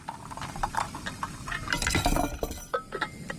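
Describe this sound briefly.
Cookware and utensils clinking and clattering on a camp cookstove.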